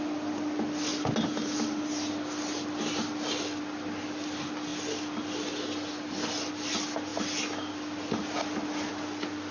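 Soft rubbing and scuffing as playing cats' paws and fur brush against a hand and the phone, in two runs, about a second in and again past the six-second mark, with a few light clicks. A steady low hum runs underneath.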